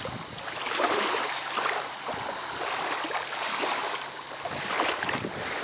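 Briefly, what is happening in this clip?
Small waves lapping and water sloshing in shallow water, with wind buffeting the microphone; the noise swells and eases irregularly.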